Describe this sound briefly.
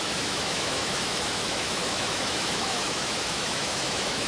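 Loud, steady rush of falling water from a waterfall, an even noise with no break.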